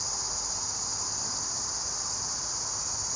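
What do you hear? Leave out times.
Outdoor insect chorus.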